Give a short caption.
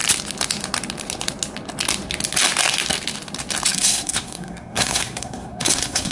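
A foil-lined trading-card booster pack being torn open.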